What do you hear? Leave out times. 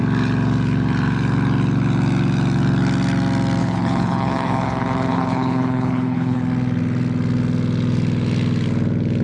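Agricultural crop-duster's piston engine and propeller running at full power for takeoff, a loud steady drone.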